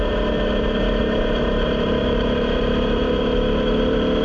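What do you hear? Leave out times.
Onboard sound of an Elfin Crusader Formula Vee race car's 1200cc air-cooled VW flat-four engine running hard at racing speed.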